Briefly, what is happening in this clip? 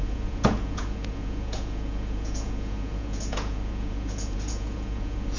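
A few sharp computer mouse clicks over a steady low electrical hum.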